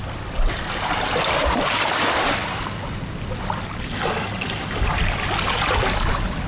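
Small waves lapping on a sandy beach, the wash hissing up the sand about one and a half seconds in and again, more softly, later on. A brief buffet of wind on the microphone at the very start.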